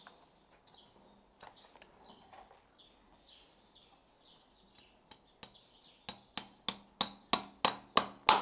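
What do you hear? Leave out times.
Farrier's hammer tapping horseshoe nails into a hoof: three runs of sharp strikes, each building to harder blows.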